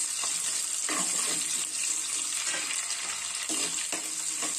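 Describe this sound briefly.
Ginger, garlic, green chillies and curry leaves sizzling in hot oil in a clay pot (manchatti), stirred with a spatula that scrapes and clicks against the pot now and then.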